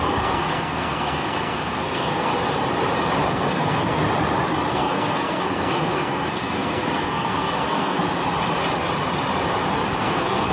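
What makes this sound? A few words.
freight train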